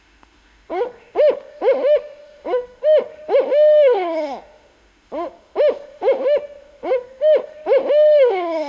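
Barred owl hooting: two rhythmic phrases of about eight hoots each, starting about half a second in and again about halfway, each ending in a long note that falls away, the 'who cooks for you, who cooks for you-all' call.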